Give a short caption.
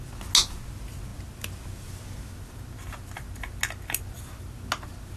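Sparse small clicks and taps of plastic makeup pots, caps and bottles being handled over glass dishes.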